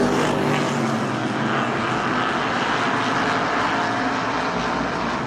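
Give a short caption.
A field of race car engines running laps on a short oval.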